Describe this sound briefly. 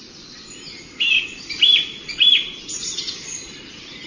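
Birdsong from a nature-sounds recording: birds chirping and singing in short, quick phrases throughout, over a faint steady background noise.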